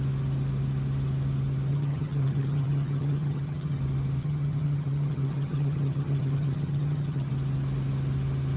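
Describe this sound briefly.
Helicopter engine and rotor noise heard inside the cabin: a loud, steady, low drone that does not change.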